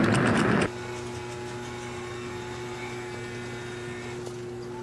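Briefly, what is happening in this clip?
HO-scale model train running on the layout.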